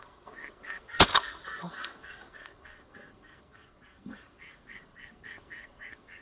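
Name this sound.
shotgun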